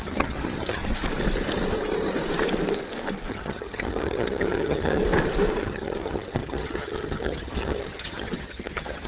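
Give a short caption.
Orbea Rallon mountain bike ridden along a dirt trail: steady tyre noise over the ground with rattling from the bike and frequent sharp clicks and knocks.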